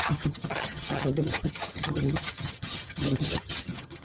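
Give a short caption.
Hand trowel and metal straightedge scraping and dragging through damp, gritty cement screed mix while leveling a floor, in quick, irregular repeated strokes.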